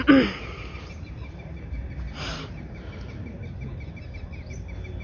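Outdoor ambience: a low rumble of wind on the microphone and faint bird chirps. A brief falling-pitched cry about a third of a second in is the loudest sound, and a short hiss follows at about two and a half seconds.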